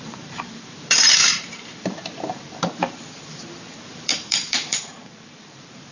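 One short rasping stroke of a small fine-toothed saw cutting into a wooden stick, followed by a few light handling clicks and then four quick metallic clinks.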